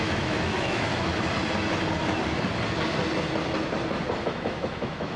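Double-stack intermodal train's well cars rolling past, steel wheels clattering over the rail. From about halfway the clatter breaks into distinct clicks and fades as the last cars go by.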